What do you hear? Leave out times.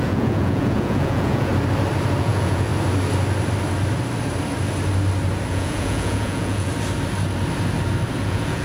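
Commuter trains standing at an enclosed station platform, heard as a steady engine hum with several even tones.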